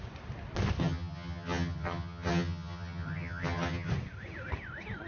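Fireworks display: aerial shells bursting with sharp bangs about once a second. About three seconds in, a car alarm starts wailing up and down rapidly, about three cycles a second.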